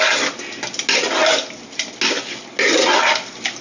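Seasoned raw conch (lambi) pieces being mixed by hand in a metal pot, the meat knocking and scraping against the pot in uneven strokes about once a second.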